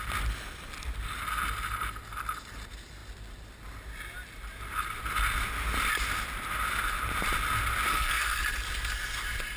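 Skis hissing and scraping over packed snow on a downhill run, rising and falling with the turns and loudest a little past the middle. Wind rumbles on the helmet camera's microphone underneath.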